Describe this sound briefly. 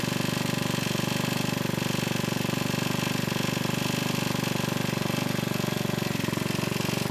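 Rebuilt scrap-yard generator's engine running steadily at a constant speed with a fast, even firing pulse.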